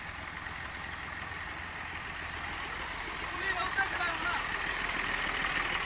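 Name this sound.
tractor engine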